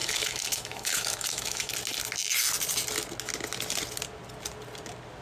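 Foil Pokémon booster pack wrapper being torn open and crinkled by hand in a run of rustling bursts, the loudest about two and a half seconds in; it stops about four seconds in.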